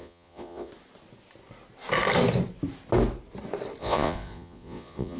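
Handling noise: several knocks and clatters of things being moved about on a hard surface. The loudest are a cluster about two seconds in and a sharp knock a second later, with another about four seconds in and a smaller one near the end.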